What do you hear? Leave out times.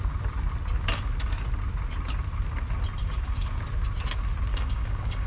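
Trace chains and harness clinking and the steel horse plough rattling in irregular clicks as a pair of draught horses pulls it through the soil, over a steady low rumble.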